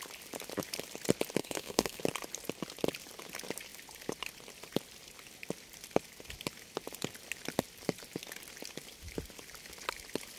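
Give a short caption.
Steady rainfall, with many separate raindrops ticking sharply against a surface over a continuous hiss.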